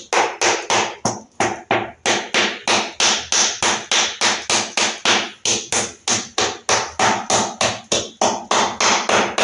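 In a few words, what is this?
rubber mallet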